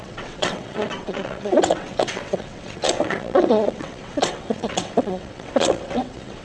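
Recording of a dormouse calling: sharp clicks, each followed by a brief wavering squeaky call, repeating irregularly about ten times.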